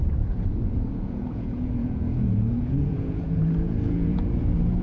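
A boat motor running with a steady hum; its pitch dips and rises about two and a half seconds in, then holds steady. Wind rumbles on the microphone throughout.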